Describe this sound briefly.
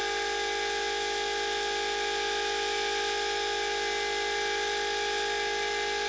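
Muller Motor replication, a pulse-driven magnet motor, running under its own power at about 3000 RPM. It gives a steady, unchanging whine made of several pitches at once.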